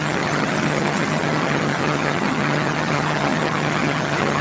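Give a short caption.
Tanew River water rushing over shallow riffles and small rock cascades.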